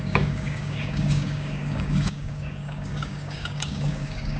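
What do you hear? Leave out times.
Cooking utensils scraping and clicking against a stainless steel pan as thick bolognese sauce is stirred and scooped, a few separate knocks over a steady low hum.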